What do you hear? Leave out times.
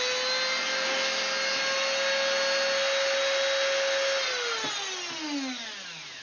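Rotary tool whining at high speed against the wood.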